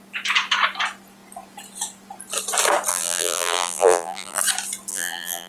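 Rustling and clacking of cosmetic items and their packaging being handled and set down, with a sharp knock about four seconds in.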